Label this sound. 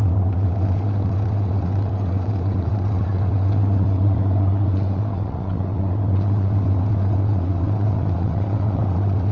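hum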